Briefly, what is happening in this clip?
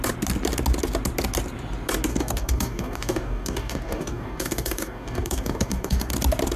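Typing on a computer keyboard: quick runs of key clicks in three bursts, with short pauses between them.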